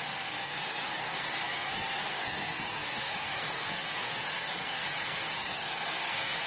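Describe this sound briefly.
Jet engines running steadily: a dense rush with a high, unchanging turbine whine.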